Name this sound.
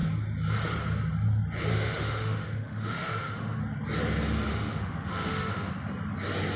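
breathing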